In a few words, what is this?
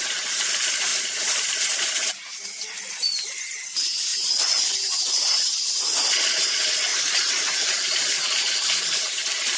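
spray gun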